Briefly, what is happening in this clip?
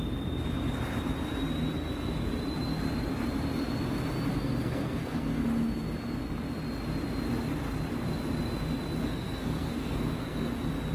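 Catamaran ferry's engines running steadily under way: a heavy low drone with a thin high whine that rises slightly in pitch and falls back, over the rush of churning wake water.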